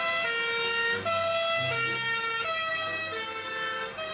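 Fire engine's two-tone siren of the German/Austrian kind, alternating steadily between a higher and a lower note about every 0.7 s. A low rumble runs underneath.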